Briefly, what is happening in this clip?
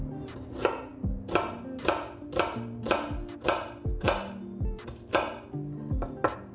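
Chef's knife dicing a peeled onion on a wooden cutting board.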